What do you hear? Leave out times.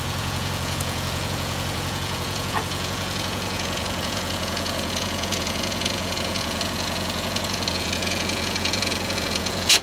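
Massey-Harris Pony tractor's small four-cylinder Continental petrol engine running steadily at idle after its first start in months.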